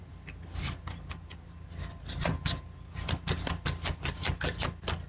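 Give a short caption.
A tarot deck being shuffled in the hands: irregular runs of quick, light card clicks with short pauses between them.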